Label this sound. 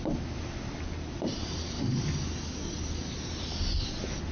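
board wiping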